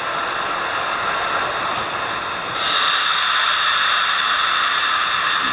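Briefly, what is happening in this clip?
Sound decoder of a Roco ÖBB class 1014 model electric locomotive playing its electric-locomotive sounds through the model's small speaker.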